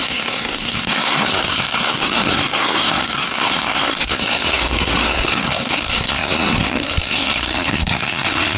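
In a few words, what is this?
MIG welder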